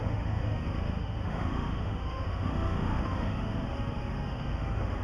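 Motor scooter engine running steadily at low speed as it creeps through slow street traffic, a steady low rumble, with street voices faintly in the background.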